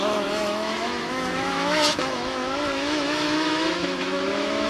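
Lamborghini Huracán GT3 race car's 5.2-litre V10 engine running through a corner. Its pitch wavers, then rises slowly as it accelerates out, with one short crack about two seconds in.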